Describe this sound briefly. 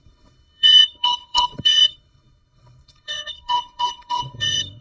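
ENERG Pro 40A brushless ESC beeping out its programming-menu codes through the E-MAX BL2220/07 outrunner motor.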